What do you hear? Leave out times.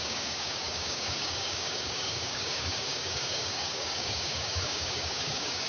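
Water rushing steadily over a low, wide river cascade and pouring onto the pool below, a continuous even hiss with a gusty low rumble underneath.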